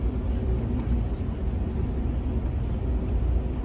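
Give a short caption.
Steady low rumble of a moving Amtrak passenger car, its wheels running on the rails, heard from inside the coach.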